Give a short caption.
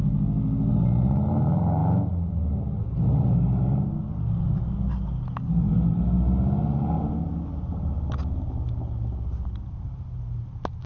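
Subaru Impreza GC8's freshly rebuilt flat-four boxer engine running.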